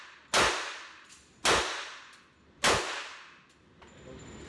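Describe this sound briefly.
Pistol shots from a Colt 1911-type handgun in an indoor firing range.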